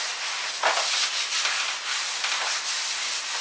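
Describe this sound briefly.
Stiff taffeta dress fabric rustling and swishing as the wearer turns and walks, swelling and fading unevenly with her movements.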